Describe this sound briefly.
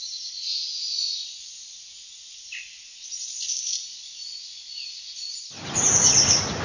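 Cockatiels in a cage calling.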